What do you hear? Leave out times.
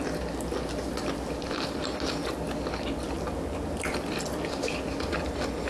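Close-up eating.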